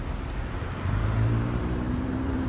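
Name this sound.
vehicle engine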